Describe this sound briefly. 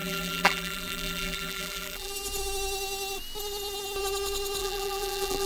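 Foot-pedal-controlled electric rotary tool whining steadily as a felt polishing bob fine-polishes a bare watch case.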